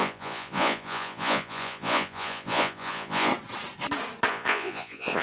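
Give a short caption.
Corded electric hand planer shaving the edge of a wooden board.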